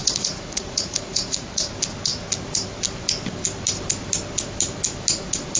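A loose Kailh BOX Jade-style clicky keyboard switch, a hybrid of BOX Midnight Jade and BOX Mute Jade parts, pressed over and over between the fingers. It gives a string of light, sharp clicks, quick at first, then steady at about four a second.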